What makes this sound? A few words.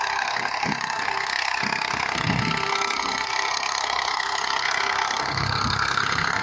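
tractor engine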